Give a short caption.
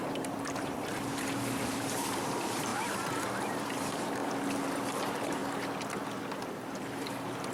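Motorboat engine running at a steady pitch, with water hissing and splashing along the hull.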